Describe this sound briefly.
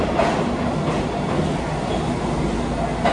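R68 subway train rolling into the station: a rumble that grows louder as it approaches.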